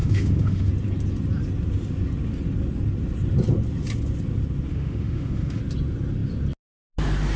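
Steady low rumble of a moving train heard from inside the carriage, with a few faint clicks. It stops abruptly about six and a half seconds in.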